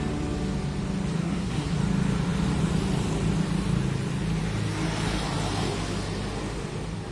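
Street traffic: a steady low rumble of passing vehicles, with one vehicle going by loudest a little past halfway.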